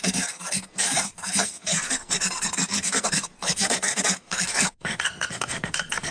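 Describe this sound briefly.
Off-screen rummaging: a rough rustling and scraping of things being shuffled about and put away, broken by many short gaps.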